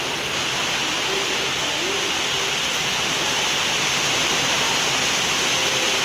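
Heavy cyclone rain pouring down steadily, a dense even hiss with no breaks.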